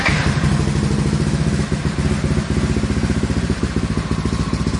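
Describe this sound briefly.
A modified Yamaha NMax 155 scooter's single-cylinder engine idling with a fast, even putter.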